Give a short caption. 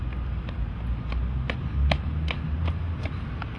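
Street traffic.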